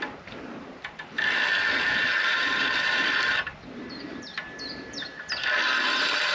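Fishing reel being cranked to wind in a hooked chub on a bolognese float rod: a steady geared whirr in two spells, with a few clicks in the pause between.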